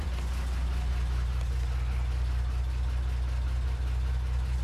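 A 1932 White Model 602 truck's engine idling steadily, heard from inside the cab.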